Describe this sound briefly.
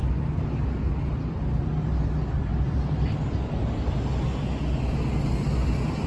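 City street traffic: a steady low rumble of vehicle engines with road hiss.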